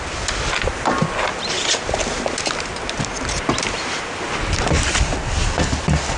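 Irregular light clicks and knocks, the loudest about a second in with a brief ring. A low rumbling noise comes up near the end.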